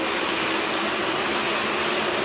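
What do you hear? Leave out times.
Several motorcycle engines running hard as the riders circle the vertical wooden wall of a well-of-death drum. The drone is loud and steady, with small rises and falls in pitch.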